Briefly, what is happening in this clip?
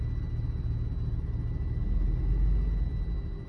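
Truck engine and drivetrain running in gear, spinning the rear wheels on the axle.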